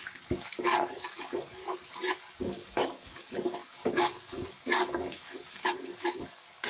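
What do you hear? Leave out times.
Ginger paste and shredded vegetables frying in hot oil in a pan, sizzling, while a spatula knocks and scrapes against the pan again and again.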